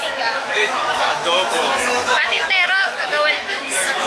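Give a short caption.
Speech: people talking close to the microphone, with background chatter.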